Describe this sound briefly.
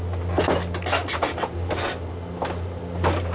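Footsteps going down basement stairs: a run of irregular knocks and creaks from the steps.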